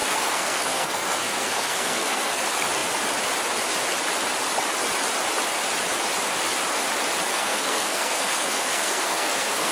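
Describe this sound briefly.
Steady rain falling, an even hiss without separate drops standing out and without thunder.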